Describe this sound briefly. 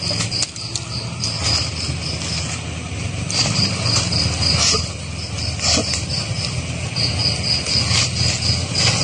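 Crickets chirping in quick pulsed trains, over and over, with scattered sharp knocks and rustles.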